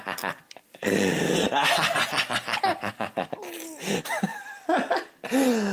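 Baby boy laughing in quick, breathy bursts of giggles. The longest burst comes about half a second in, then the laughter dies down into short bits and a drawn-out falling voice sound near the end.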